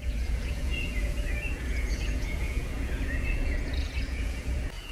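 Birds singing faintly in many short, warbling phrases over a steady low rumble.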